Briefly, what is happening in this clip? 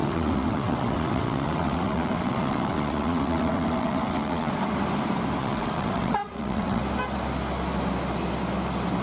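Old Mercedes-Benz truck's diesel engine labouring steadily up a steep grade under a heavy load.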